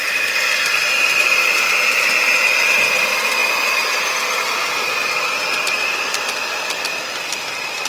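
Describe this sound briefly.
Garden-railway model trains running on 45 mm gauge track: a steady rolling rush with light clicks of wheels over the rail joints.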